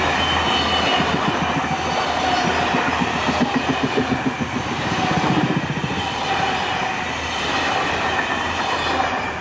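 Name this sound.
train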